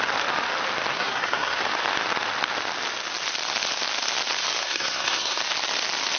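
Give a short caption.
Heavy monsoon rain and rushing floodwater: a steady, loud hiss of water.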